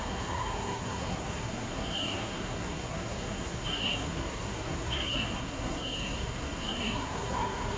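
Steady hiss of rain and wind over open woodland. In the middle, a bird gives five short, down-slurred chirps.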